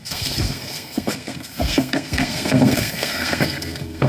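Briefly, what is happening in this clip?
Rigid PVC pipes and fittings being handled and pushed together on a workbench: light clacks, knocks and scraping as the glued joints are fitted.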